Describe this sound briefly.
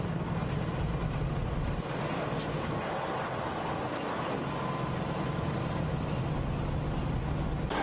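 Heavy trucks idling steadily.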